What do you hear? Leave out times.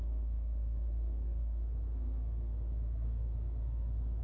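MAN TGX 470 truck's straight-six diesel engine running at a steady cruise with tyre and road noise, heard from inside the cab as a steady low drone.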